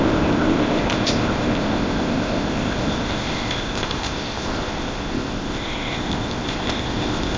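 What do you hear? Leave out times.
Electric bike ridden along a tarmac path: steady wind rush on the microphone and tyre noise.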